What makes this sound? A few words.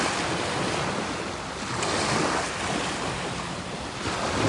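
waves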